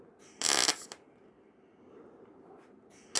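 Wire-feed (MIG) welder striking two short tack welds on thin-gauge steel: two crackling bursts of arc about half a second each, the first about half a second in and the second near the end.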